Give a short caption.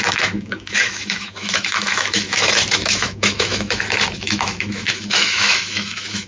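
Black paper wrapping being crinkled and rustled by hand as a small, tightly wrapped package is unwrapped.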